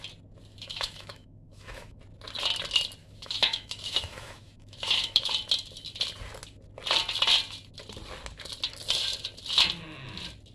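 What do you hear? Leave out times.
Dry sand-and-cement mix crunchy as it is crumbled between the hands and sifted back into a stainless steel bowl, in irregular bursts of gritty crumbling and falling grains.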